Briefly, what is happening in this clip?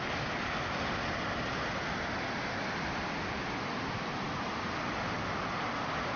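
Ocean surf breaking and washing up the beach: a steady rushing noise that swells a little as waves come in.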